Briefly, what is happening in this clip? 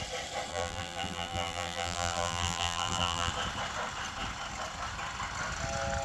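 Toy steam train running on plastic track, its motor and wheels making a fast, continuous rhythmic clatter.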